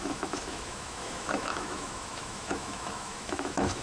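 Small clicks and ticks of fingers and metal parts on a small RV stove igniter switch as a little C-clip is worked off it; a handful of scattered clicks, the loudest near the end.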